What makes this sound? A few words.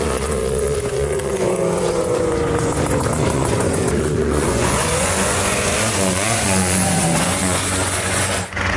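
snowmobile engine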